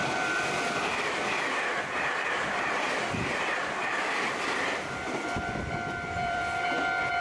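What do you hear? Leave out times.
Meitetsu 2200 series rapid limited express electric train sounding its horn in two long steady blasts as it runs through the station, with wheels knocking over rail joints between the blasts.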